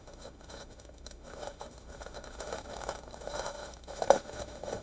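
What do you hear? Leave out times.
Light rustling and crinkling of plastic packaging being handled.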